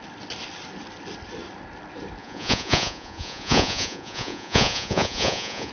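Close rustling and scraping as the phone rubs against a white long-haired cat's fur and the bedsheet. About two and a half seconds in, a run of five or six short, loud scrapes comes over a couple of seconds.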